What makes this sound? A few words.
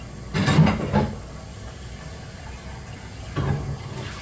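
dishes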